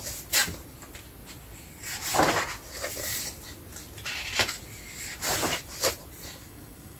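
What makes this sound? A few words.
paper pages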